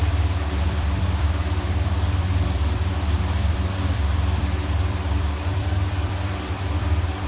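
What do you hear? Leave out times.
Motorboat engine running steadily under way, a deep unbroken rumble, with the rush of water from the boat's wake.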